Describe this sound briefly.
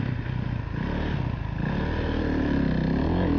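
Dirt-bike engine of a Timbersled snow bike under way, revving up and down again and again as it climbs through deep snow.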